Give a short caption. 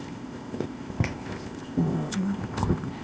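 Close-miked eating of ramen noodles with melted cheese and sausage: wet chewing and lip smacks.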